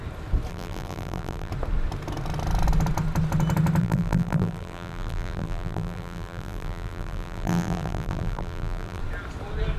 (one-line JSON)
{"title": "Washington St, Newport, RI, USA - Dock Line", "date": "2019-09-01 11:00:00", "description": "Sound from a dock line.\nZoom h6", "latitude": "41.49", "longitude": "-71.32", "timezone": "America/New_York"}